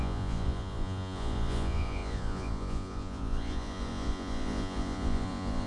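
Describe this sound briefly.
Triumph Tiger 800 motorcycle's inline-three engine running at road speed under a steady rush of wind.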